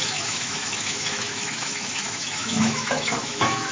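Sliced onions sizzling steadily in hot fat in an aluminium pot, with a few clinks of a metal spatula against the pot near the end as stirring begins.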